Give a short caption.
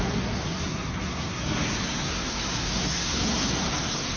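Hexagonal gabion wire-mesh weaving machine running.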